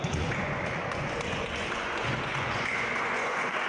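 Echoing gymnasium ambience during a volleyball match: a steady wash of hall noise and indistinct voices, with scattered light knocks of the ball and feet on the wooden court.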